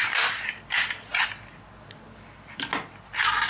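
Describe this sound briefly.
Stiff plastic jigsaw-style toy track pieces being handled on a table, slid together and pressed into place: clusters of sharp clicks and taps with quiet pauses between.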